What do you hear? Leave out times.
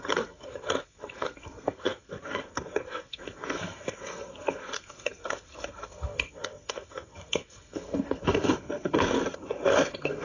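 Toasted powdered starch being crushed and crumbled by hand in a tray, giving a steady run of short crunches.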